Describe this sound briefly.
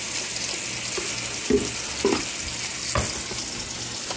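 Chicken searing in a cast-iron skillet on an electric stove at medium heat: a steady, soft sizzle.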